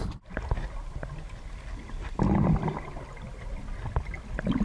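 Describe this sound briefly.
Scuba diver breathing on an open-circuit regulator underwater: irregular bursts of exhaled bubbles.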